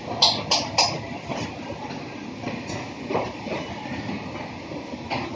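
Steady running noise of a commercial kitchen's extraction hood and stove burners, with sharp metal clanks of pans and utensils: three close together about half a second to half a second in and one more near the end.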